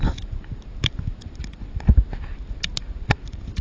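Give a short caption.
A small sheet of Imron-painted aluminum can being uncrumpled and flattened out by hand close to the microphone: irregular sharp crinkling and crackling clicks.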